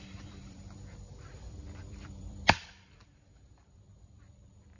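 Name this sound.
sledgehammer and wedge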